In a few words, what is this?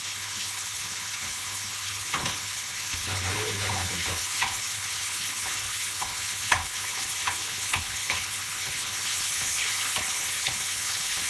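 frying food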